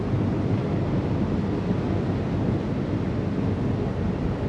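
Steady rushing noise of wind and water with a low rumble, heard on board a motorboat.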